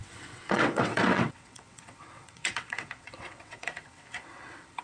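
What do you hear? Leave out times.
Scattered small clicks, snaps and scrapes of hand work on wiring in an electrical distribution board, as a neutral wire is readied and fitted to a terminal.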